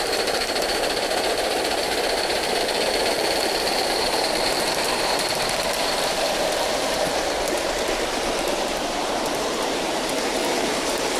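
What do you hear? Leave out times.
Live-steam model steam locomotive (Aster) running past.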